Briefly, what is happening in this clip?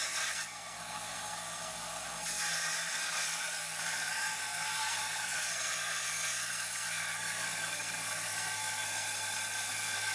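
Bench grinder motor running with a steady hum while a steel workpiece is pressed against the grinding wheel, giving a continuous hiss of metal being ground away.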